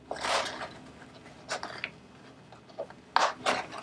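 A drysuit sleeve and a Santi cover ring rubbing and scraping against each other as the ring is worked over the Smart Seal wrist ring: a drawn-out rub about half a second in, a couple of faint scrapes, then three sharper rubs in quick succession near the end.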